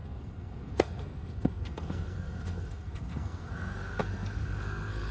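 Tennis serve on a clay court: a few sharp taps as the ball is bounced before the serve, then the crack of the racket striking the ball about four seconds in, over a steady low outdoor rumble.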